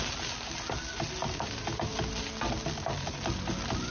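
Rice and corn frying in butter in a pan, with a steady sizzle, while a utensil stirs the rice and knocks against the pan in frequent short clicks, the sharpest about three seconds in.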